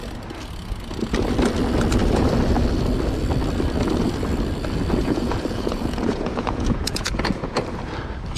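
Mountain bike rolling along a trail: steady tyre rumble with loose rattling and clicking from the bike, and a few sharper knocks near the end.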